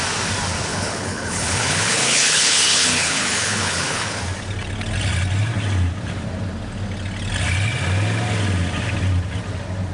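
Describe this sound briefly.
1976 Pontiac Grand Prix's V8 engine being revved again and again, each rev climbing and dropping back.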